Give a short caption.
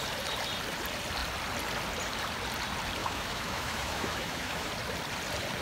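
River current flowing over a shallow, rippled stretch: a faint, steady rush of water.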